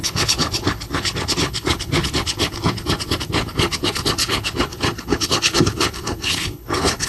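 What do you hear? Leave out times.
A coin scraping the silver latex coating off a paper scratchcard in quick repeated strokes.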